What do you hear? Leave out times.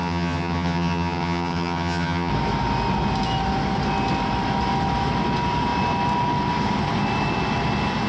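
Tobu 9050 series electric commuter train, with its Toyo GTO-thyristor inverter drive, heard from inside the passenger car while running between stations: a steady rumble of wheels on rail with a mid-pitched whine from the traction equipment that comes and goes.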